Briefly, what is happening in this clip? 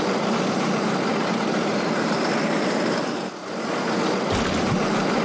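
A truck engine running steadily, changing character abruptly several times, as the engine recording is cut between segments; it is an engine sound laid over footage of unpowered toy trucks.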